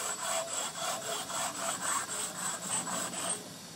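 Carborundum block rubbed back and forth along the wet edge of a precast concrete bench: an even, rhythmic rasping of about three to four strokes a second that stops about three and a half seconds in. The abrasive is grinding the sharp arris into a rounded edge of about 5 mm radius.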